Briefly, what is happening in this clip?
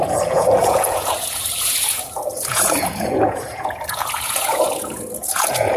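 A paddle stroking through lake water beside a paddleboard: splashing and dripping at each stroke.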